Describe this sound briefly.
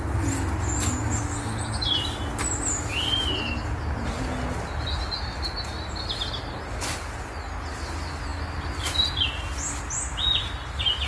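Small birds chirping and calling in short scattered phrases, over a steady low rumble.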